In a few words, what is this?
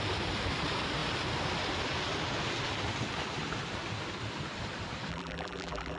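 waterfall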